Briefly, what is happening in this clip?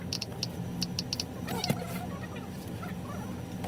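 Clothes hangers clicking and scraping on a metal clothes rack as garments are pushed along and pulled out.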